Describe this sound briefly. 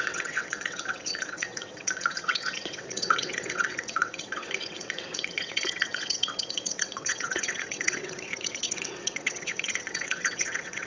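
Brewed coffee dripping and trickling from a flannel drip filter into a ceramic mug: an irregular patter of small drips and splashes.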